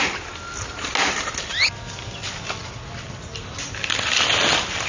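Two chopping strikes of a blade into firewood, about a second apart, with lighter knocks after them. Near the end, dry twigs and fronds rustle and crackle as they are gathered up.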